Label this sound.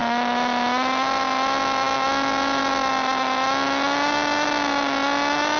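model engine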